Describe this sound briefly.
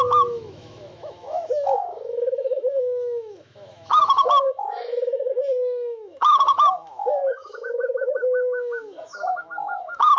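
Zebra dove (perkutut) singing loudly.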